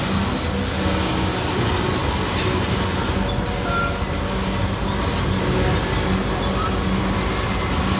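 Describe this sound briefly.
Freight train's steel wheels squealing against the rails as the cars grind around a sharp curve: several thin, high-pitched squeals that wander in pitch and overlap, over the steady rumble of the passing train.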